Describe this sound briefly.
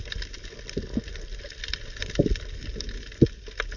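Underwater sound picked up by a diving camera.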